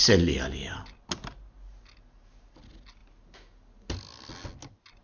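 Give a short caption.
Manual typewriter being typed on.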